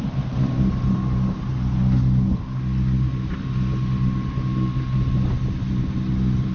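Sailing yacht's inboard engine running steadily under way, with wind and water rushing along the hull.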